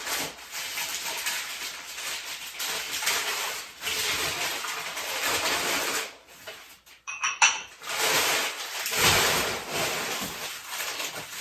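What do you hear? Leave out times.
Packing paper rustling and crinkling in a cardboard box as glassware is unwrapped.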